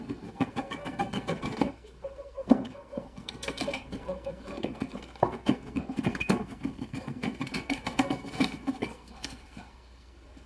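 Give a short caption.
Utility knife blade scraping the perished old surround off the rim of a 10-inch speaker's metal basket: rough, irregular scraping and scratching with many sharp clicks.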